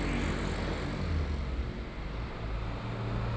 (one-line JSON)
{"title": "Taoyuan - Traffic noise", "date": "2013-09-11 07:51:00", "description": "In front of a convenience store, Sony PCM D50 + Soundman OKM II", "latitude": "24.99", "longitude": "121.32", "altitude": "106", "timezone": "Asia/Taipei"}